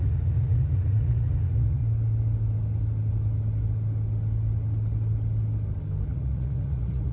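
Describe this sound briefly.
Car engine and tyre noise heard from inside the cabin while driving on a snow-covered road.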